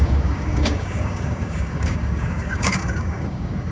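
Steady low rumble of a bus's engine and running gear heard from inside the passenger cabin. Two short sharp clicks cut through it, a faint one about a second in and a louder one near three seconds.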